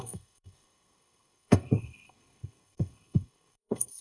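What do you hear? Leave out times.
About nine faint, irregular clicks and knocks from a computer mouse and keyboard, each short and sudden.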